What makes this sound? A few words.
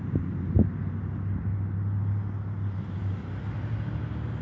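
road traffic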